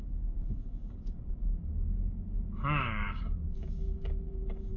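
Low steady rumble of engine and road noise inside a pickup truck's cab as it drives slowly while towing a travel trailer. A brief vocal sound about three seconds in, and a faint steady tone joins about a second later.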